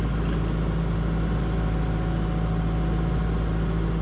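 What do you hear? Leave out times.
Diesel engine of a 120-size excavator running at a steady speed, a constant drone that does not change, with a few faint clicks.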